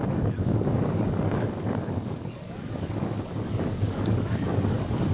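Wind buffeting the camera microphone in gusts, with small lake waves washing onto the shore beneath it.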